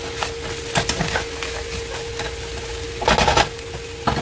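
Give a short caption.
Plastic spatula stirring and scraping wilting spinach, mushrooms and onions in a nonstick skillet.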